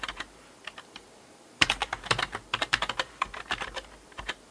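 Typing on a computer keyboard: a few key clicks at the start, then a quick flurry of keystrokes from about two seconds in until just before the end.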